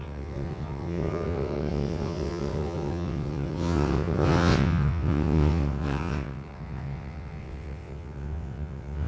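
A motor vehicle passing in city street traffic. Its engine note slowly rises and falls, grows loudest about four and a half seconds in and then fades, over steady street noise.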